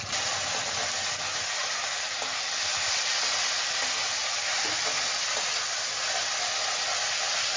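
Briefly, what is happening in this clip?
Onions and masala paste sizzling in mustard oil in a kadai while being stirred with a metal spatula.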